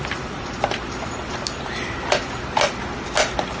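Small sharp clicks of hard plastic: a faint one, then three clear ones about half a second apart, from a small plastic toy bottle handled in a child's hands.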